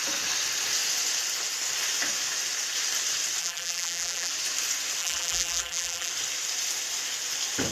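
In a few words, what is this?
frying potatoes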